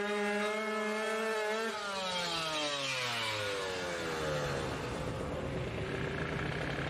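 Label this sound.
motorcycle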